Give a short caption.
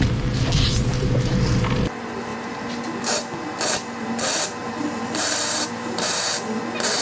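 Electric arc welding on a steel frame.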